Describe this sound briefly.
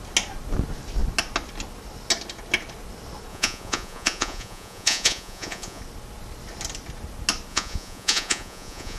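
A hand ratchet clicks in irregular bursts as bolts on the transmission case are run down and tightened. A few dull knocks come in between.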